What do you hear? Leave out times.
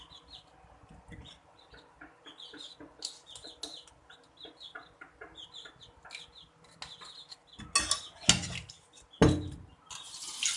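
A knife scrapes the scales off small white fish in short, repeated strokes.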